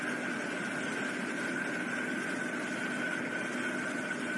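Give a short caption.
Steady drone of a car ferry's engines and machinery heard from the deck, with a constant high whine over a low hum.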